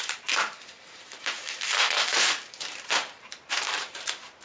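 Packing material rustling and crinkling as it is handled, in a series of short, uneven crackly bursts; the loudest comes about two seconds in.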